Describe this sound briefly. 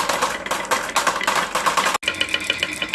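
Dozens of glass marbles tipped out of a plastic toy dump truck, clattering and rolling down grooved wooden wave-slope tracks. It is a dense, continuous run of clicks and knocks as the marbles strike the wood and each other.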